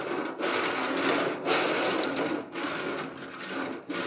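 Die-cast toy cars rolling and rattling across a red metal tool-cart tray, a continuous whirring rattle in several runs with short breaks between pushes.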